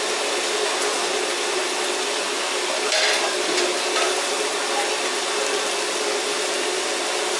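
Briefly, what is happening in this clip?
Whole tilapia deep-frying in a wok of hot oil, sizzling and bubbling steadily over a running gas wok burner.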